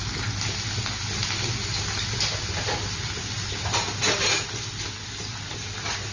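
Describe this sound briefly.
Cut okra shallow-frying in oil in a nonstick wok: a steady sizzle.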